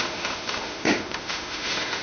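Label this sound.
aerosol spray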